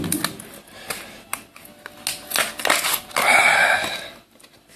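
Clear plastic blister packaging and a cardboard insert being handled as a small flash drive is freed: a series of sharp plastic clicks and crackles, then about a second of crinkling past the middle.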